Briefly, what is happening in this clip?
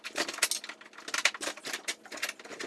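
Metal pipes and pipe-clamp fittings being worked through the holes of a wooden vise jaw and workbench: many irregular clinks, knocks and rattles.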